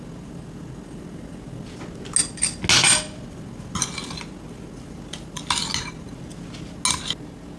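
Tableware clinking: a metal spoon, ceramic bowls and a glass mixing bowl knock together in a series of sharp clinks, the loudest cluster about three seconds in and a few lighter ones after.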